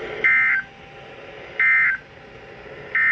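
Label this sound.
weather radio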